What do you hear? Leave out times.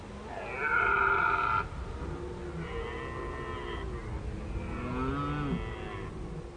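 Red deer stag giving its rutting roar: a series of long, deep calls.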